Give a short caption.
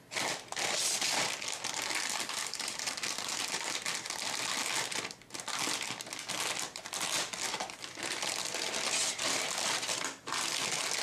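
Clear plastic kit bags crinkling and rustling as hands handle and turn over bagged plastic sprues, almost continuously with a few short breaks.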